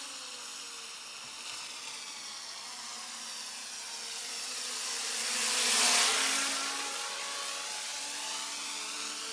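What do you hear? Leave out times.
Electric motors and propellers of a 3D-printed cruiser quadcopter in flight, a steady multi-tone whine. It grows louder.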